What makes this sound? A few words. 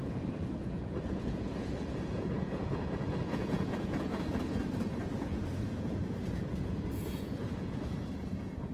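freight train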